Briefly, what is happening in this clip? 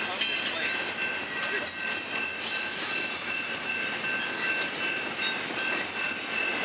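Double-stack intermodal freight cars rolling past: steady rumble and rattle of steel wheels on the rail, with a thin, steady high-pitched squeal from the wheels.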